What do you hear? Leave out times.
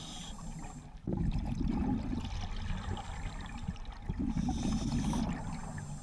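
Scuba diver breathing through a regulator underwater: a hiss on each inhale.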